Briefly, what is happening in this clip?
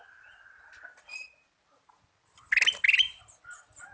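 Male ruby-throated bulbul (kutilang emas) singing.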